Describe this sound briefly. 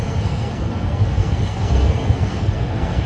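Taiwan Railway train running along the track, its wheels squealing on the rails over a steady rumble.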